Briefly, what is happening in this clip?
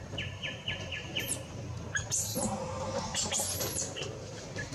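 Infant long-tailed macaque crying in short, arched, high-pitched squeals.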